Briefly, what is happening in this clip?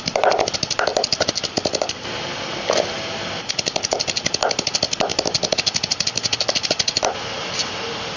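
Wooden pestle pounding garlic, shallots and green chilies in a wooden mortar.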